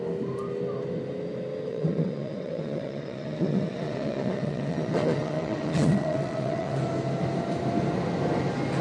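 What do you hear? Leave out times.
Kintetsu 1026 series electric train running, its Hitachi GTO-VVVF inverter and traction motors whining under power over the rumble of the wheels on the rails.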